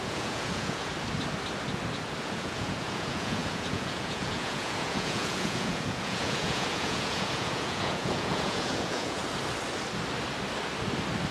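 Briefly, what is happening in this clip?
Rough surf breaking and wind blowing across the microphone.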